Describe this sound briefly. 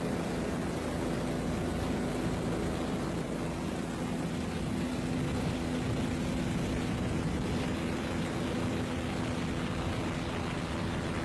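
Steady drone of an aircraft engine with rushing air, carrying a few steady hum tones that do not change.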